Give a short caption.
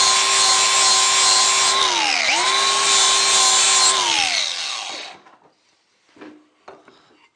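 Angle grinder grinding a bevel into an outboard gearbox's aluminium skeg as weld preparation.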